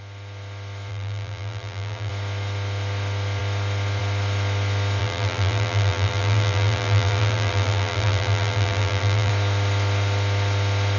Close up recording of a humming electrical substation transformer box. Recorded with ZOOM H5.
Kauno rajono savivaldybė, Kauno apskritis, Lietuva